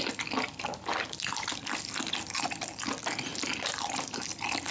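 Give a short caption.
Close-miked chewing and biting of a mouthful of rolled-up combination pizza: a dense, uneven run of short mouth clicks and smacks.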